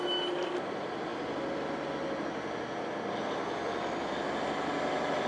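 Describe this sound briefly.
Class 150 Sprinter diesel multiple unit departing.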